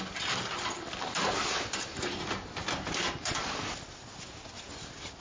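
Sharp metallic clicks and knocks from the door of a small steel wood-burning tent stove being handled and shut. The loudest knock comes about one and a half seconds in, with a second group of clicks about three seconds in.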